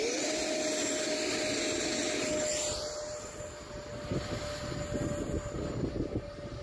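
Radio-controlled Super F-18 model jet's motor spooling up for a hand launch, then a steady high whine that grows fainter about three seconds in as the plane climbs away. Wind buffets the microphone with low thumps in the second half.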